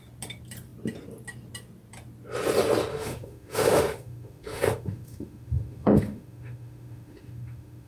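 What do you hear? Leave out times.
Eating sounds: small clicks of chopsticks against a glass bowl and chewing.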